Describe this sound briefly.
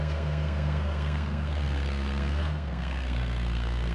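Mahindra Arjun 605 tractor's diesel engine running steadily under load as it pulls a trolley heaped with sand, with a regular pulsing throb.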